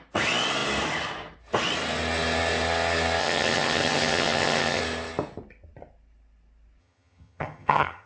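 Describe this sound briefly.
Electric mini food chopper pureeing chopped onion, garlic and ginger into a paste: three short pulses of the motor.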